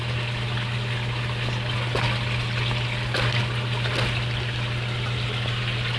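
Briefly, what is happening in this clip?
Steady hiss like trickling water, over a constant low hum.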